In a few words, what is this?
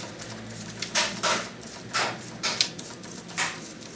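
VCR mechanism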